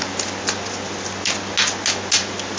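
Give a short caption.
A deck of tarot cards being shuffled by hand.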